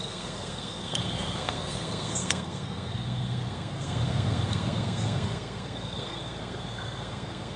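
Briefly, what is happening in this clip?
Crickets trilling in a high, thin, steady chorus.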